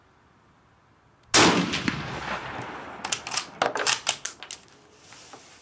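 A MAS 1936 bolt-action rifle in 7.5×54mm French fires one shot about one and a half seconds in; the report echoes as it dies away. The bolt is then worked, giving a quick run of metallic clacks and ringing clinks as the spent brass case is ejected.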